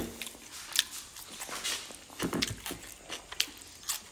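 Chewing and crunching of food, with scattered small clicks.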